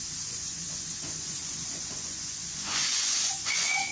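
Hawthorn Leslie saddle-tank steam locomotive standing with a steady hiss of escaping steam. About two and a half seconds in, a loud rush of steam lasts under a second, then a second short burst carries a brief high note.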